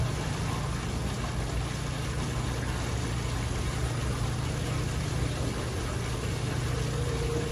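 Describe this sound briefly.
Dexter T900 front-loading washer tumbling a wet load: a steady low motor hum with water and laundry swishing in the drum.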